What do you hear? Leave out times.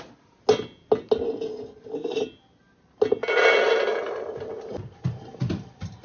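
A bowl knocks against a metal cooking pot, and the pot rings after each knock.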